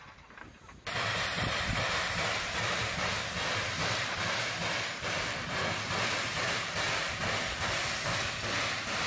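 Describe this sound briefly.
Narrow-gauge steam tank locomotive starting off.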